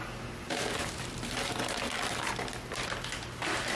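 Brown kraft packing paper crinkling and rustling as hands rummage through a cardboard shipping box and lift parts out, in irregular crackly bursts starting about a second in, with a short louder rustle near the end.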